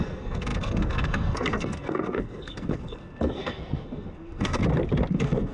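Wind buffeting the microphone on an open boat, under a run of sharp knocks and rustling from a fish being unhooked and handled close to the camera, the loudest knocks around the middle and near the end.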